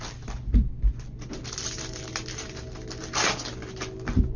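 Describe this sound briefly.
Foil wrapper of a Donruss Optic football card pack being torn open and crinkled in the hands.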